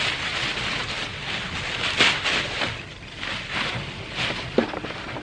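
Rustling of bean vines and leaves being handled and pulled apart as pods are picked, with several louder brushes over a steady hiss.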